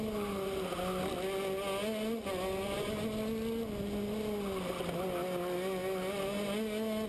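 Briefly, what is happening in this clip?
Shifter kart's two-stroke engine running hard on a lap.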